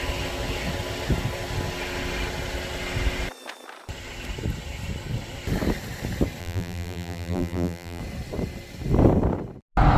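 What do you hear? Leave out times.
Jeep Wrangler driving on a road, heard from inside the cabin: loud, steady road and wind noise over a deep rumble.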